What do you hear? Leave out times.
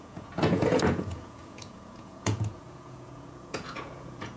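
Plastic K'nex connectors and rods clicking as they are snapped together by hand, in irregular sharp clicks.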